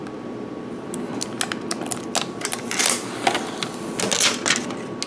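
Clear plastic protective film crackling and crinkling as it is peeled off the back of a smartphone. It comes as a run of sharp crackles, with two louder bursts about two and a half and four seconds in.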